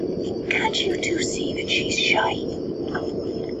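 A person whispering for about two seconds, starting near the beginning, over a steady faint hum.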